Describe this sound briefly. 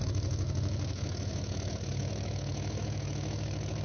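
Supercharged Pro Mod drag car engine.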